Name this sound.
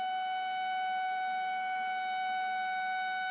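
siren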